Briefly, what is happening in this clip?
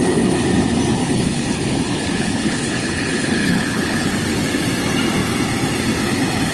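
Freight train of hopper wagons passing close at speed.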